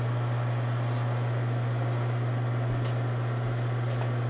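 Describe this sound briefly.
A steady low hum that does not change.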